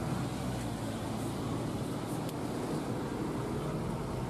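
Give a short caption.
Road traffic passing close by, engines running.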